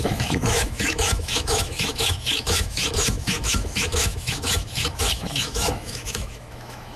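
Hand file strokes on a walnut gunstock-style grip blank, rough-shaping it down to thickness: a quick, even back-and-forth scraping at about four strokes a second, stopping shortly before the end.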